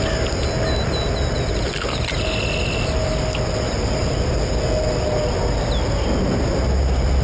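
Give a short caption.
Baitcasting fishing reel working a topwater toad lure.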